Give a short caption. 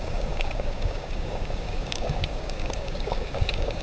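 Underwater sea sound picked up by a submerged GoPro while snorkeling: a muffled wash of moving water with a low rumble and many scattered small clicks and crackles.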